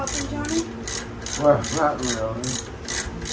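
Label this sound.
ratchet wrench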